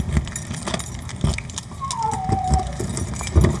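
Keys jangling and clicking in a front-door lock as it is unlocked. About two seconds in, a dog inside gives one high, falling whine lasting under a second, reacting to the key in the door.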